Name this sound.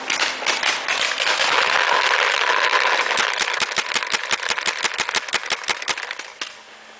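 paintball marker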